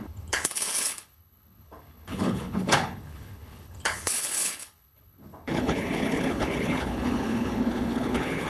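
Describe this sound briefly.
Metal-fabrication tool noise: two short hissing bursts and a few sharp clicks.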